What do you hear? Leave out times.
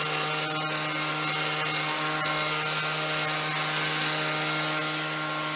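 Leaf blower running at a steady speed, its motor humming over a loud rush of air as it blows debris off a garden border.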